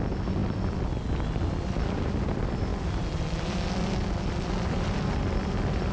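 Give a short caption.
Multirotor drone's motors and propellers humming steadily and loudly, heard from the drone's own camera, with wind buffeting the microphone.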